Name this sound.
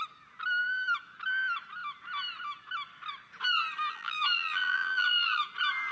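bird flock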